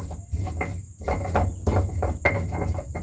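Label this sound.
knocking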